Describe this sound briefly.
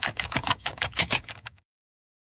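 Computer keyboard typing.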